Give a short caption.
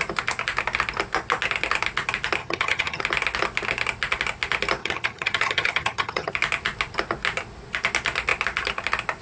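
Fast, continuous typing on an EPOMAKER DynaTab 75 mechanical keyboard: a dense run of key clacks, broken by a few brief pauses.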